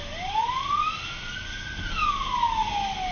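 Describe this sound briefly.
Fire truck's wail siren, heard from inside the truck's cab.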